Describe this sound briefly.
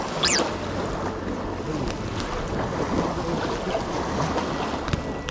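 Outdoor ambience: steady wind noise on the microphone.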